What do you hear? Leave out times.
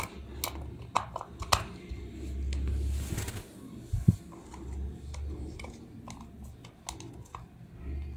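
Small hard plastic toy parts being handled, with many scattered light clicks and taps and a few short low rumbles.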